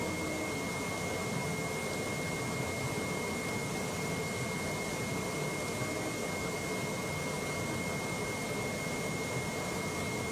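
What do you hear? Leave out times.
AOKE DCH-series flatbed CNC cardboard cutter running as it cuts 2 mm E-flute corrugated sheet: a steady machine noise with a constant high-pitched whine.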